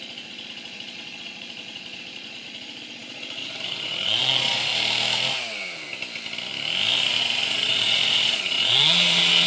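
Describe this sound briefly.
Two-stroke chainsaw revved up and down several times.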